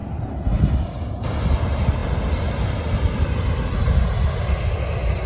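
Wind buffeting the phone's microphone in gusts, over the steady rush of a small waterfall spilling into a pond.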